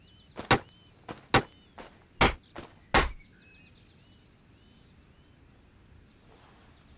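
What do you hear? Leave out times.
Dry wood cracking.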